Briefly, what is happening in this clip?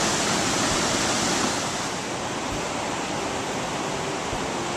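Steady rush of snowmelt-swollen whitewater tumbling over granite boulders in a mountain river. Its level steps a few times as the sound jumps between spots.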